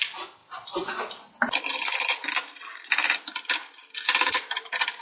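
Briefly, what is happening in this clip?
A small screwdriver turning out the tiny screws on the plastic underside of a Lenovo ThinkPad X230T laptop, in irregular runs of scratchy clicks. Small metal clinks come as the loose screws are picked out and set down.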